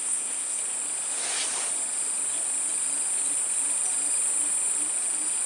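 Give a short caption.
Steady high-pitched insect chorus.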